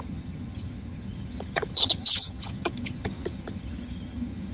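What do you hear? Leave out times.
Infant rhesus macaque giving short, high-pitched distress squeals in three quick clusters.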